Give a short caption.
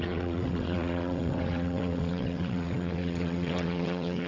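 Propeller-driven light airplane's piston engine flying overhead, a steady drone at an even pitch.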